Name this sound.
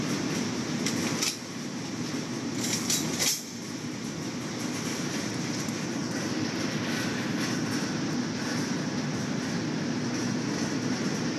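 rifle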